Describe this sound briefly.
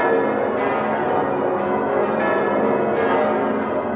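Full peal of the Domtoren's swinging bronze church bells, hand-rung on ropes and wheels, all sounding together. Strike follows strike without a break, and the overlapping tones are loud and dense because they are heard from inside the bell chamber.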